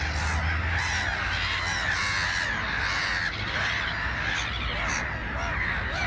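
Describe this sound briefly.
Many black-headed gulls calling at once, harsh overlapping calls with no pause, over a steady low rumble.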